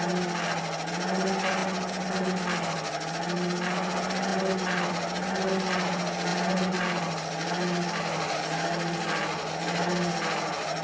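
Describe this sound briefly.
Keystone hand-cranked bench grinder: a few clicks and knocks of handling.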